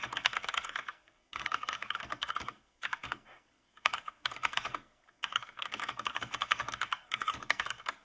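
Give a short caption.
Typing on a computer keyboard.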